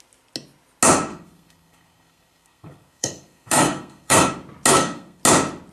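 Hammer blows on a hand-held hardened tool-steel cold punch, driving a hole through steel plate cold. There is a light tap, a heavy strike about a second in, then after a pause a steady run of strikes about two a second, each with a short metallic ring.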